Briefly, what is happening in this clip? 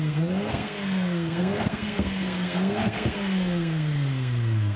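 Mini Cooper R56 engine exhausting through a Scorpion resonated cat-back exhaust, parked and revved over and over: each rev climbs in pitch and falls straight back.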